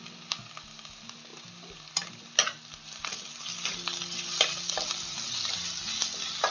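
Sliced onions and ginger-garlic paste frying in oil in a non-stick kadai, sizzling while a spatula stirs them with scraping strokes and a few sharp knocks against the pan. The sizzle grows louder about halfway through.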